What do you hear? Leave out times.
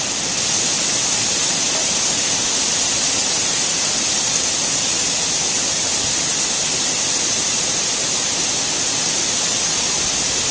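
Heavy rain pouring down on pavement and foliage, a steady, even hiss that holds at the same level throughout.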